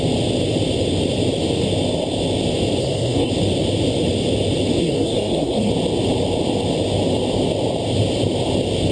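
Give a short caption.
Steady jet engine and rushing-air noise inside the cockpit of an F/A-18 fighter on approach to an aircraft carrier, holding an even level with no sudden events.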